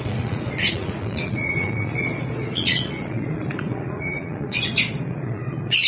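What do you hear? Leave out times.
Small hand chisel shaving and scraping a carved wooden model in short, sharp scratchy strokes that come in irregular clusters, over a low steady hum.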